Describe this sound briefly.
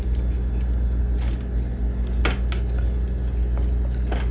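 A spatula knocking and scraping against a nonstick frying pan several times, sharp short clicks spread out, as ramen and vegetables are turned in the broth. A steady low hum runs underneath.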